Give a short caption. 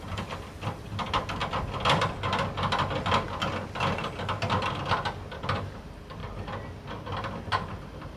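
Metal parts of a small car trailer's hitch being worked by hand: quick, irregular metallic clicks and rattles.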